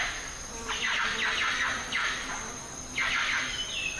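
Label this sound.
birds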